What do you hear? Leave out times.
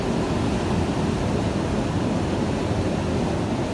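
Fast mountain stream running, a steady, even rush of water with no separate splashes.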